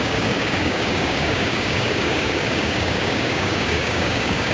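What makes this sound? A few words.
river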